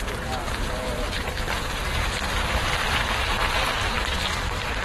"Friday's soundbike on the banks of the Po River in the days of COVID19" Soundbike"
Chapter LXXXIV of Ascolto il tuo cuore, città. I listen to your heart, city
Friday, May 22th 2020. Biking on tha bank of Po Rivver, Valentinopark, seventy three days after (but day twenty of Phase II and day six of Phase IIB) of emergency disposition due to the epidemic of COVID19.
Start at 4:07 p.m. end at 5:02 p.m. duration of recording 55’36”
The entire path is associated with a synchronized GPS track recorded in the (kmz, kml, gpx) files downloadable here: